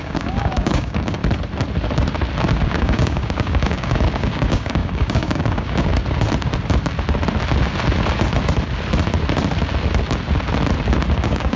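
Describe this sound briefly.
Fireworks display in a dense barrage.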